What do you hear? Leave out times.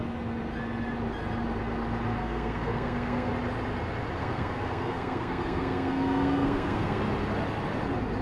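Ikarus 280 articulated bus heard from inside while driving, its diesel engine climbing in pitch under the ZF Ecomat automatic gearbox.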